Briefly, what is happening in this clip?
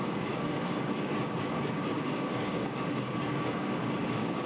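Ferrara MX LP220 abrasive potato washer-peeler running loaded: potatoes tumbling and knocking over the turning abrasive rollers under water spray, a steady dense rattle with a constant machine hum through it.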